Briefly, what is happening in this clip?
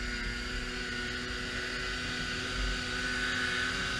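Ski-Doo Expedition Sport 550F snowmobile's fan-cooled two-stroke twin running at a steady cruise, with a high whine over the engine note.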